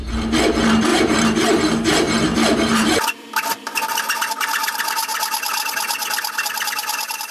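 Hand file rasping across cast bronze in repeated strokes, filing down the cut-off pour stub on the casting. The sound changes abruptly about two and a half seconds in, taking on a ringing edge, and stops shortly before the end.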